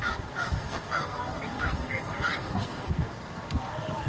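A bird giving a run of about six short, repeated calls over the first three seconds, over a low, uneven rumble.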